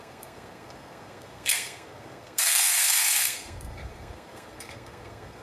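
Power ratchet spinning out the bolts of the downpipe bracket on a transmission: a short burst about one and a half seconds in, then a louder run just under a second long about two and a half seconds in. A low rumble follows.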